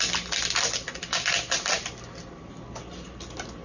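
Plastic seasoning sachets crinkling and being torn open by hand: a quick run of crackly clicks over the first two seconds, then fainter rustling.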